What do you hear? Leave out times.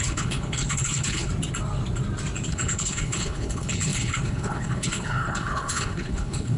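Irregular light clicking and tapping, like typing on a keyboard, over a steady low hum.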